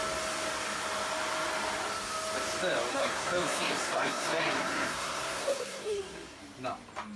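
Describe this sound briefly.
Cylinder vacuum cleaner switched on.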